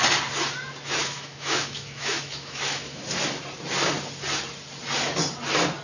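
Close-up chewing of a mouthful of food with the mouth open, wet smacking about twice a second.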